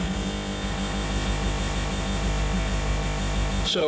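Loud, steady electrical mains hum: a low buzz with many evenly spaced overtones, unchanging throughout, carried on the microphone and sound-system audio feed.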